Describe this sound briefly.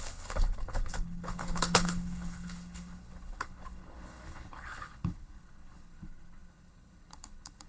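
A cardboard trading-card hobby box handled on a tabletop.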